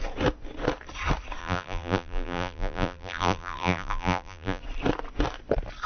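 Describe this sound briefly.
Foam ice being bitten and chewed.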